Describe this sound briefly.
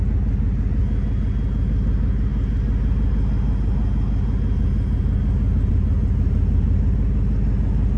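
Ford Mustang Dark Horse's 5.0-litre Coyote V8 idling: a steady, even low rumble.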